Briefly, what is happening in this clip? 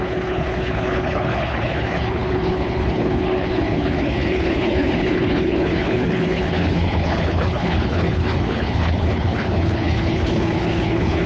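Bobcat S300 skid-steer loader's diesel engine running steadily.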